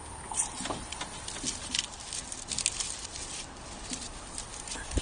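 Dry onion husks and dried onion tops crackling and rustling in the hands as bulbs are plaited into an onion braid, in scattered short crackles, with a soft low thump near the end.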